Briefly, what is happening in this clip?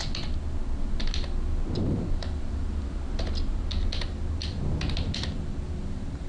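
Typing on a computer keyboard.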